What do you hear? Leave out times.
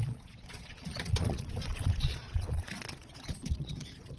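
A net full of small fish being handled aboard a small wooden boat: irregular rustling, splashing and scattered knocks against the hull, with no engine running.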